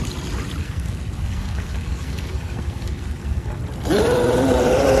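Low rumble and small waves lapping. About four seconds in, the Traxxas M41 RC catamaran's brushless electric motor comes in with a whine that climbs in pitch as the boat accelerates away, over a hiss of spray.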